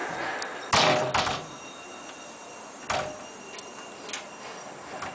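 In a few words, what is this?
door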